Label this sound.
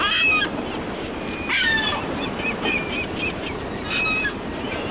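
bird call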